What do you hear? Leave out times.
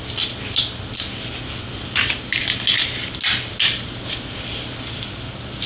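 Adhesive tape being torn off the roll and pressed and rubbed down onto cardstock, with paper rustling: a string of short, irregular crackles and clicks.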